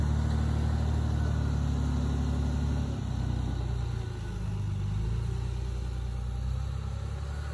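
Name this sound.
diesel engine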